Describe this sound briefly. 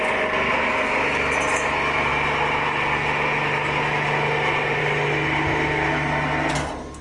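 Bowl-tipping drive of a heavy-duty stainless twin-shaft paddle mixer running while the bowl tilts.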